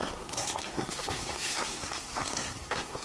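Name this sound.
footsteps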